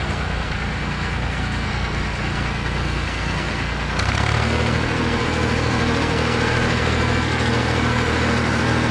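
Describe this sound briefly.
Massey Ferguson 135 tractor engine running steadily under load as it pulls a plough.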